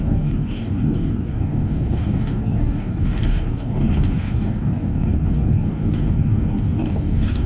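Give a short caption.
Steady low rumble of a car driving at road speed, its engine and tyre noise heard from inside the cabin.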